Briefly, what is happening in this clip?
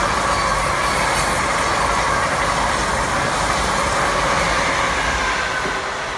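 An express train running past at speed.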